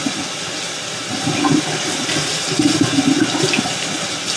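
Kitchen tap running steadily onto pechay (bok choy) and sliced radish in a colander in the sink, the water splashing irregularly through the leaves as they are rinsed.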